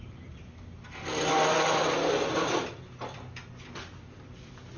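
Metal dash frame rattling and scraping on its pipe stand as it is tipped upright, a clattering rattle of about two seconds that starts about a second in, followed by a few light knocks.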